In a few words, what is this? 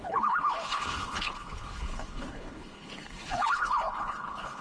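canoe paddle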